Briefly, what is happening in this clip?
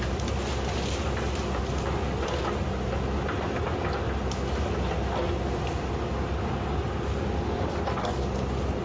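JCB backhoe loader's diesel engine running steadily under hydraulic load while the backhoe digs.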